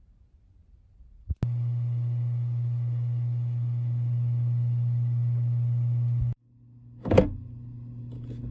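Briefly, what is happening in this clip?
Steady low electrical hum from a running kitchen appliance.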